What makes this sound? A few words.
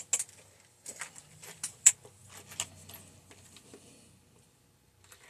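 screws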